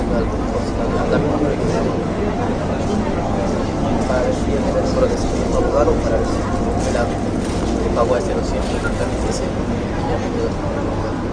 FGC Catalunya Station
Train station; short distance service. Lunchtime on a Saturday.
Barcelona, 22 January 2011, 14:30